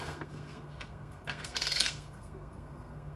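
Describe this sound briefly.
Makruk (Thai chess) pieces clacking and scraping on the board as they are picked up and set down: a few short clicks and scrapes.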